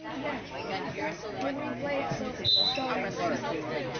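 Overlapping chatter from people in a gym. About two and a half seconds in comes a short, loud blast of a referee's whistle, the signal that starts the wrestling bout.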